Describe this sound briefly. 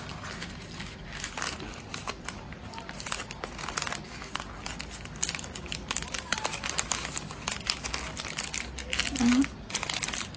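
Thin white wrapping paper rustling and crinkling in quick irregular crackles as it is folded and pressed around a small bouquet of paper flowers.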